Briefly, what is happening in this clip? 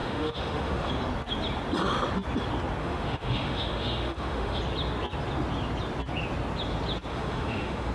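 Open-air ambience: a steady background hiss with many faint, short, high chirps of distant small birds scattered throughout.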